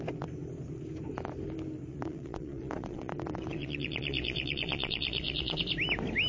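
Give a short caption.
A 4x4's engine running steadily at low speed, with scattered small clicks and knocks.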